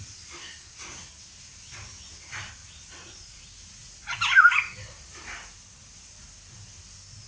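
Indian golden oriole giving one loud, harsh call about halfway through, with softer short notes scattered before and after it.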